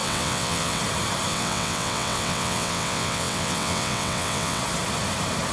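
Jet airliner's engines running steadily as it taxis past: an even, unbroken noise with no change in level.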